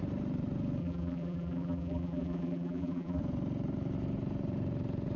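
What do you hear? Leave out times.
Predator 212 single-cylinder four-stroke minibike engines running steadily at riding speed.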